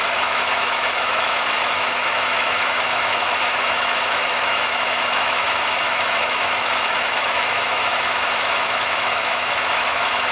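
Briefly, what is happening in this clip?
Steady mechanical running noise, an even hiss with a few constant hum tones, unchanging throughout. It is not from the filmed scene, since the footage has no sound of its own.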